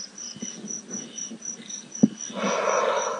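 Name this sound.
cricket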